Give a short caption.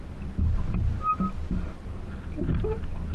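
Water gurgling and slapping along the wooden hull of a small sailboat under way, over a low rumble of wind on the microphone, with many irregular sharp clicks and knocks.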